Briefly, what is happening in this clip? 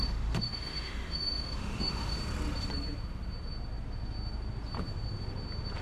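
Steady low rumble of road and traffic noise heard from inside a moving car.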